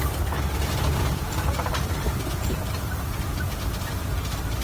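Safari ride truck driving along a dirt track, its engine and tyres making a steady low rumble heard from inside the open-sided cabin.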